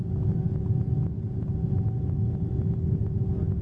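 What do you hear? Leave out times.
Boeing 777-300ER's GE90-115B turbofan engines heard from inside the cabin, spooling up for the takeoff roll.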